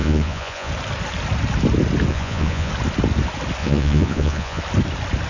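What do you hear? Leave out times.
Shallow river water running and rippling over a rock bed, a steady hiss.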